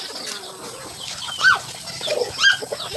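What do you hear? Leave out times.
Chickens clucking.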